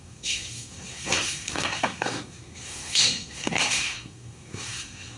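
Paper and a book being handled: a run of short, irregular rustles and scrapes as a notebook page is moved aside and a textbook is slid into place, loudest about two and a half seconds in.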